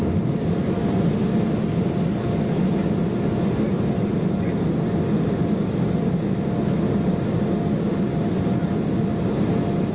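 Steady cabin noise inside an Embraer E-175 in flight: the drone of its GE CF34 turbofan engines mixed with rushing airflow, with a faint steady tone running through it.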